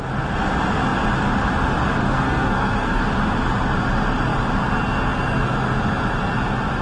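Steady drone of a small jump plane's propeller engine heard from inside the cabin in flight, a constant low hum under a rushing noise.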